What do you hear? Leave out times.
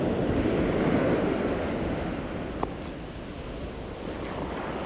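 Ocean surf washing on a beach, swelling and ebbing as the waves come in, with wind buffeting the microphone.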